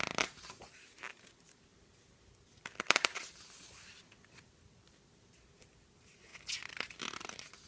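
Pages of a hardcover picture book turned by hand: three faint paper rustles, about three seconds apart, with a small tap near the end.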